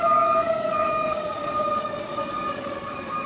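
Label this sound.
siren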